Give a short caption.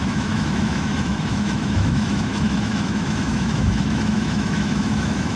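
Steady engine and tyre noise of a car cruising at highway speed, an even low hum that stays level throughout.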